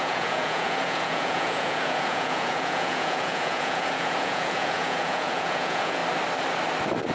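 A diesel railcar's engine idling steadily while the train stands at a station. Near the end there is a brief louder rumble.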